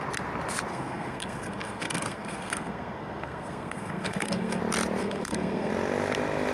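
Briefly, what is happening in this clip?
Street traffic.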